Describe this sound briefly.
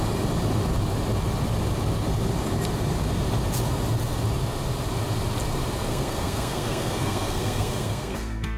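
Steady road and engine noise heard inside a moving vehicle's cabin.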